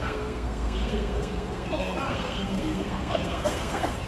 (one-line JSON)
{"title": "Taipei, Taiwan - Intersection", "date": "2012-01-08 21:07:00", "description": "Intersection, Rode NT4+Zoom H4n", "latitude": "25.04", "longitude": "121.52", "altitude": "18", "timezone": "Asia/Taipei"}